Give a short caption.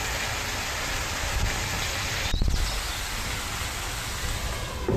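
Minced-meat tomato sauce sizzling steadily in a frying pan.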